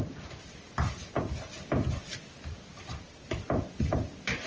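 A utensil stirring a stiff, crumbly dough in a plastic mixing bowl: faint, irregular scrapes and knocks, about two or three a second.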